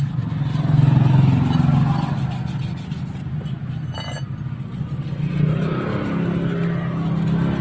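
A road vehicle's engine running and revving, its pitch rising and falling, loudest about half a second in and again near the end.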